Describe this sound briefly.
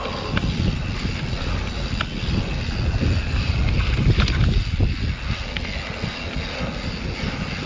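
Wind buffeting the microphone of a camera on a mountain bike descending a dirt singletrack, a loud low rumble that swells and dips with speed, with tyre noise and brief clicks and rattles from the bike on the rough trail.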